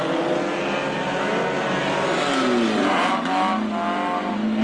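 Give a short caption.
Several banger racing cars' engines revving hard in a race, their pitches rising and falling as the cars accelerate, lift and pass.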